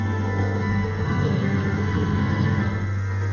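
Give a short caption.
Homemade six-axis CNC machine tool running, its spindle and stepper motors giving a steady hum with several high whining tones.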